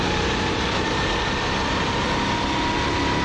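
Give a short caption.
SODI GT5R rental kart's 270 cc, 9 hp engine running hard on track, heard from the driver's seat under a steady rush of noise.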